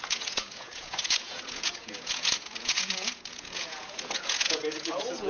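A 5x5 Rubik's cube's plastic layers being twisted rapidly by hand: a quick, irregular run of sharp clicks and clacks as the slices turn.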